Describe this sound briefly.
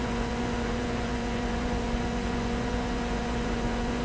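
Steady electrical hum, a low drone with fainter higher tones stacked above it, over quiet room noise.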